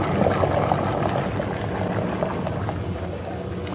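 Vanilla extract poured from a jug into the hopper of a 12-quart batch freezer, the splashing fading out after two or three seconds, over a steady machine hum.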